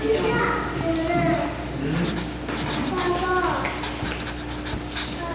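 Red felt-tip marker writing on a card, a string of short scratchy pen strokes starting about one and a half seconds in. Voices talk in the background.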